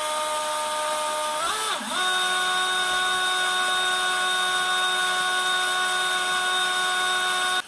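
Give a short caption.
DeWalt 18V XRP cordless drill boring a hole through a metal spoon. After a few light handling clicks.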